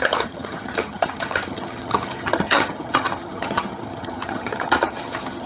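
Irregular crinkling and sharp clicks of a plastic sugar pouch being opened and handled with gloved hands, with one louder snap a little under halfway through.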